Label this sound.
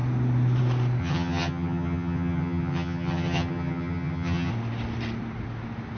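engine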